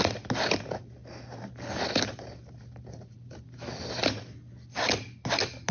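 Palette knife scraping and spreading thick paint across a canvas: about ten short, irregular rasping strokes.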